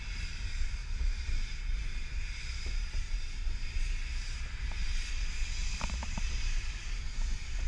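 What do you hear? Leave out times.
Wind buffeting a microphone held out of a moving passenger car's window, over the steady rolling noise of a narrow-gauge train on the track.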